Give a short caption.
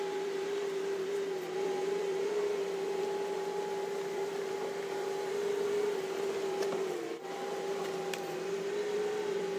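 Hitachi Zaxis 200-5G excavator's diesel engine and hydraulic pump running steadily under working load, heard from the operator's cab.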